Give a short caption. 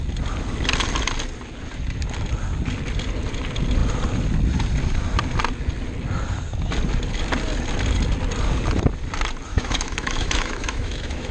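Downhill mountain bike ridden fast down a dirt trail: wind buffeting the microphone over a steady rumble of tyres on dirt, with constant rattles and knocks from the bike over bumps.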